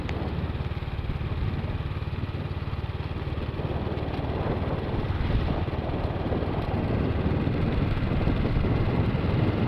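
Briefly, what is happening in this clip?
Motorcycle engine running steadily while riding along a road, with wind rushing over the microphone.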